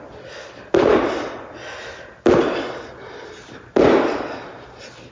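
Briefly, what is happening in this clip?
Sneakered feet landing on a gym floor from repeated jump squats.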